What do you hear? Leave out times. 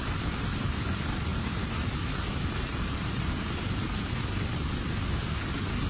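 Helicopter rotor and engine noise heard from aboard, loud and steady throughout, with a thin high whine held over it.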